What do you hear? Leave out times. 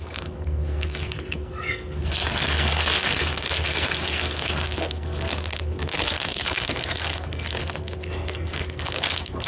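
Plastic poly mailer bag crinkling and crackling irregularly as it is handled and opened.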